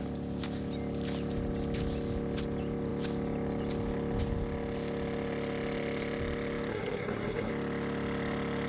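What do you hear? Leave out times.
Champion 2000-watt portable inverter generator running with a steady, even engine hum.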